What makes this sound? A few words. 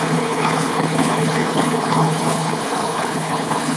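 diesel train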